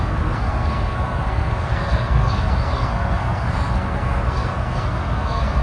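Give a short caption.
Steady low outdoor rumble with faint, short high chirps repeating through it.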